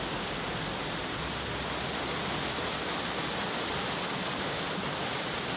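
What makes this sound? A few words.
stream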